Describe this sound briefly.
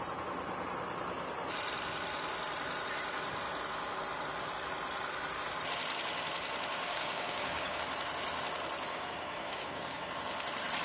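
Muddy ditch water trickling and sloshing, with a steady high-pitched whine underneath.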